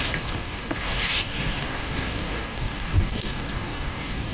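Wood campfire crackling with sharp, irregular pops over a low hiss, and a single low thump just past halfway.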